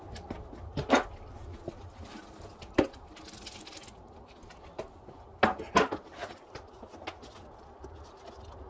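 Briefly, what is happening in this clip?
Scattered knocks and clinks of hand tools and engine parts being handled while the top of the engine is put back together, about five sharp ones.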